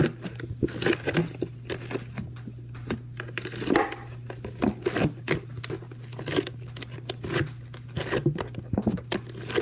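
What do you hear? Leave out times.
Sticky borax slime being worked by hand and scraped off the sides of a clear bowl: irregular wet crackles, tearing and squelching sounds with taps against the bowl, over a steady low hum.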